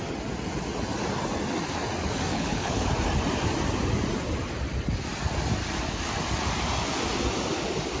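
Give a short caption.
Small Lake Erie waves breaking and washing up a sand-and-pebble shore.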